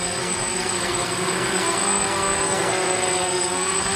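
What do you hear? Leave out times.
Electric motors and propellers of a DJI hexacopter whining as it idles on the ground.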